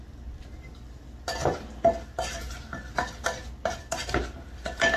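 Wooden spoon stirring syrupy chunks of apple filling in a small nonstick saucepan, knocking against the pan in a run of irregular taps that starts about a second in.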